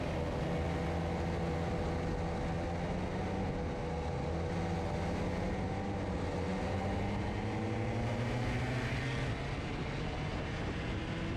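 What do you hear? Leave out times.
Two-stroke racing kart engines running at high revs in a close pack.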